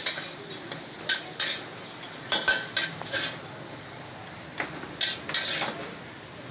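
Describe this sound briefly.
A metal spatula clanks and scrapes against a steel wok in irregular strokes as food is stir-fried and scooped out, with sizzling between the strikes.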